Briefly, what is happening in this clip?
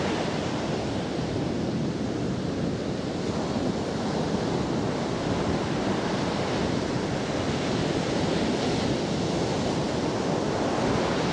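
Ocean surf breaking on a sandy beach.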